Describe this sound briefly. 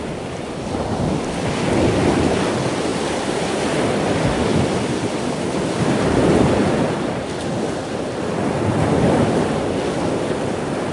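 Ocean surf.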